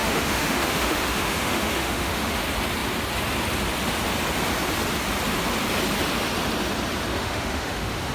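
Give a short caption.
Creek water rushing over a small concrete weir and down shallow rapids: a steady, even rush of churning white water.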